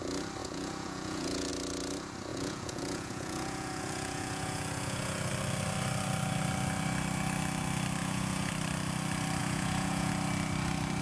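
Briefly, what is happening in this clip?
ATV engine running while an Iron Baltic hydraulically driven rotary sweeper brush scrubs grit and dust off a gravel road.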